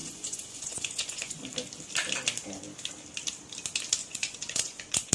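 Hot oil sizzling in a stainless steel pan around spluttering mustard seeds, cumin seeds and fresh curry leaves: a steady hiss broken by many sharp crackles and pops.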